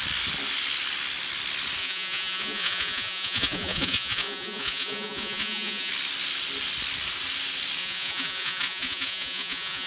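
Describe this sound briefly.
Ryobi pressure washer jet spraying onto a carpet mat, a loud, steady hiss of high-pressure water with a faint steady hum underneath.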